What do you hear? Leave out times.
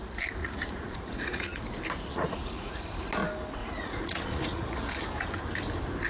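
Eggs being cracked on the rim of a ceramic bowl: a series of sharp taps and shell cracks, the two strongest taps leaving the bowl ringing briefly, over a steady low rumble.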